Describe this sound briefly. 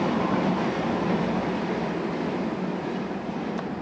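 London Underground Piccadilly line 1973 Tube Stock train running past at speed, its wheels rumbling on the rails.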